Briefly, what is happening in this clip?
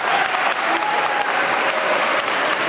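Audience applauding: dense, steady clapping from a crowd in a large hall.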